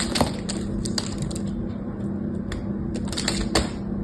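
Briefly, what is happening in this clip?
A bar of soap scored in a crosshatch being cut and pried apart with a small knife, giving crisp, irregular cracks and crunches as chunks and flakes snap off and drop. A steady low hum lies under it.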